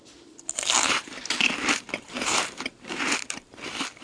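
A person chewing a mouthful of food close to the microphone, a run of short chewing crunches about two to three a second, starting under a second in.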